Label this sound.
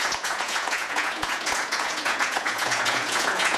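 audience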